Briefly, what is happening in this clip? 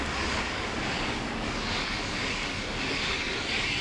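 Steam locomotive working a passenger train.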